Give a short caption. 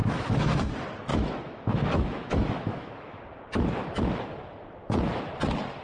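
Rifle gunfire in a trench firefight.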